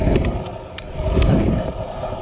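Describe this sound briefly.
Kick scooter's wheels rolling on skatepark concrete, a rumble that swells and fades as it carves, with sharp clicks and knocks from the wheels and deck.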